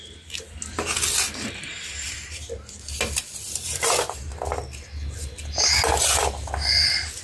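Steel spoon scraping and clinking on a stainless steel plate while sugar-coated amla candy is spooned into a glass jar, giving a few light, irregular taps and clicks.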